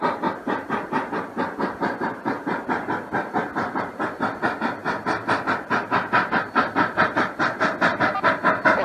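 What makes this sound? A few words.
steam locomotive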